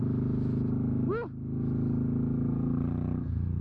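2005 Suzuki Boulevard M50's V-twin engine running steadily under way, heard from the rider's seat. A short rising voice-like cry comes about a second in, and the engine note changes briefly near the end.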